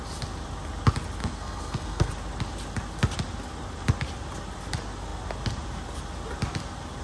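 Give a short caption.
Basketball bouncing on a hard outdoor court.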